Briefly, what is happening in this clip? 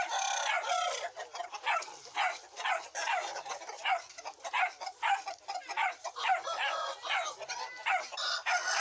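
Chickens clucking continuously.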